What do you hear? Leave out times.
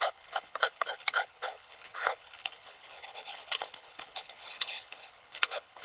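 Metal spatula scraping and clinking against a metal wok as frog pieces and leaves are stir-fried.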